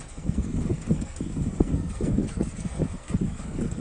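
Handling noise from fingers gripping and turning a die-cast toy car close to the microphone: irregular soft knocks and rubbing, several a second.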